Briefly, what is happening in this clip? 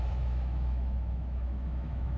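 Pier railway train pulling away from the platform: its low rumble fades as it recedes.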